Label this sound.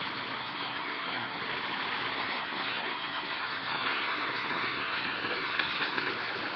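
rushing noise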